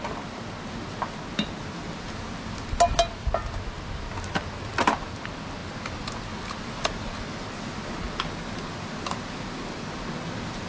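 Clinking of a ladle against a cooking pot and of bowls and spoons on a metal serving tray as soup is dished out. The clinks come singly and irregularly, with a louder ringing cluster about three seconds in, over a steady hiss.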